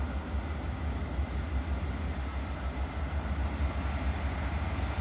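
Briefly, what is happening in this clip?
BNSF diesel locomotives hauling a double-stack container train, with a steady heavy engine rumble and the noise of the train on the rails as it approaches and passes.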